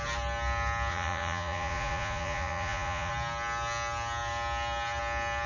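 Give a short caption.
Electric hair clipper running with a steady buzz, trimming neck hair over a fine-toothed comb.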